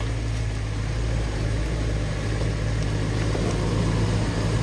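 Off-road 4x4 vehicle's engine running steadily with a low, even drone.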